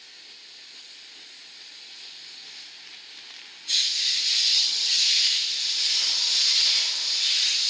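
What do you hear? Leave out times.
Steam locomotive letting off steam.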